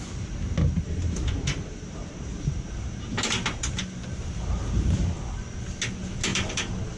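Rag wiping inside the pin boots of a Brunswick pinsetter, with a few sharp clacks and scrapes as the boots are handled, over a steady low machinery hum.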